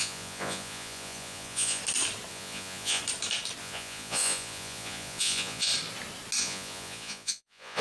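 Metal mounting clamp and bracket of an LED spotlight clicking and knocking against a scooter's handlebar stem as it is fitted by hand: a dozen or so sharp, irregular metallic clicks. The sound cuts out briefly near the end.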